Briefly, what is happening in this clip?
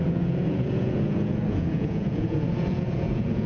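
Race car's engine running hard and revving up and down as it races, heard from inside the stripped cabin.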